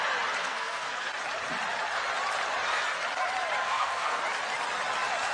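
Studio audience laughing and applauding, a steady dense wash of crowd laughter and clapping.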